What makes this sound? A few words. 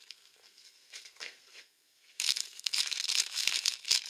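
plastic packaging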